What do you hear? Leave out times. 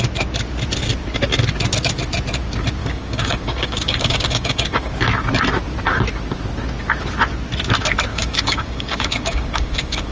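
Small clicks and light scratching of small parts and a driver being handled while tiny screws are fitted into an RC car's transmission case, with a few sharper ticks scattered through.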